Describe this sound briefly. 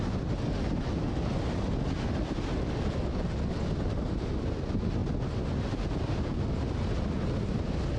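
Storm wind of around 60 mph or more buffeting the microphone: a loud, steady rush, heaviest in the low end, with no let-up.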